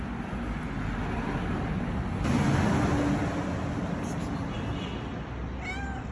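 Steady road-traffic rumble that swells loudest about halfway through as a vehicle passes. Near the end a tabby cat gives one short meow.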